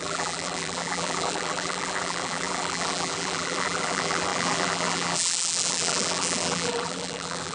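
A GE CM20EMP (CC 206) diesel-electric locomotive runs as it rolls slowly through the station. About five seconds in, a sudden loud hiss of air fades out over about a second.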